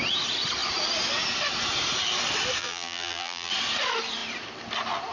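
Radio-controlled trucks accelerating, their motors whining in pitch glides that rise and fall, with a loud rushing noise that drops away about three-quarters of the way through.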